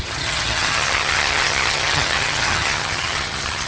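An audience clapping in a hall, the applause building just after the start and tapering off near the end, over a steady electrical hum.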